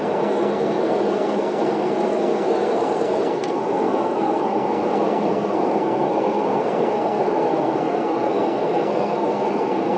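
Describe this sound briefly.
Steady drone of an airliner's jet engines and rushing airflow, heard from inside the passenger cabin in flight.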